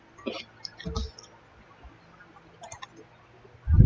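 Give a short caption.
A few scattered computer mouse clicks, made while a capacitor is selected and deleted from a circuit schematic.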